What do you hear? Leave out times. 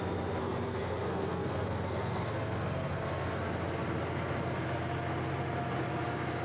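NJ Transit passenger train of Comet coaches behind GP40PH-2 diesel locomotive 4111 moving along a station platform, with a steady low hum under the rolling noise.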